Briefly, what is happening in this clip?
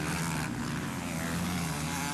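Motocross dirt bikes revving and passing on a dirt track, their engines rising and falling in pitch again and again as the riders open and close the throttle through the turns and jumps.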